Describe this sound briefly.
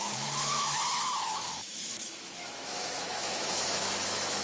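A car pulls away hard.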